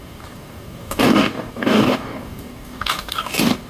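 Crisp cheese-flavoured Lay's Mix snacks (Bugles, Grits and Shells) crunched and chewed in the mouth, a few separate crunches starting about a second in.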